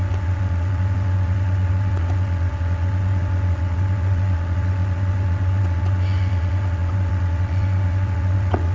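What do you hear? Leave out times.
Steady electrical mains hum with a low buzz and higher steady overtones.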